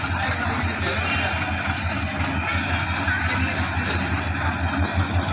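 Diesel locomotive engine running with a steady low rumble, slowly growing louder as the train approaches, with people talking nearby.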